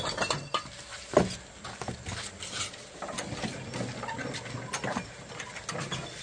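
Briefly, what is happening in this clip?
A motor runs steadily.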